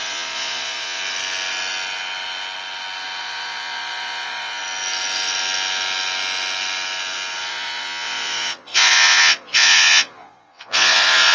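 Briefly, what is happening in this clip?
Hand-held electric blow dryer running steadily, a motor hum under a rush of air, drying wet watercolour paint on paper.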